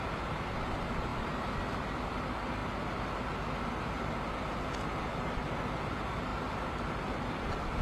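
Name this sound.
wind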